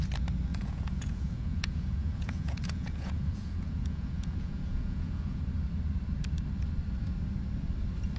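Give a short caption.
CTA 5000-series rapid transit car running between stations, heard from inside the car.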